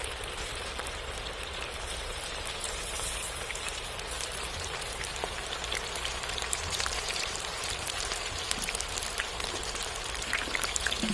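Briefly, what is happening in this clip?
Batter-coated ivy gourd pieces deep-frying in hot oil in an iron kadai.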